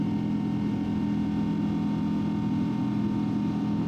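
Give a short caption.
Cabin drone of a Boeing 777-200's Pratt & Whitney PW4000 turbofans at climb power, mixed with the rush of airflow, heard inside the cabin. A steady low hum with a few held tones over an even rush, unchanging throughout.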